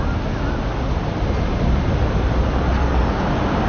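Steady city street traffic noise: road vehicles running past with a continuous low rumble.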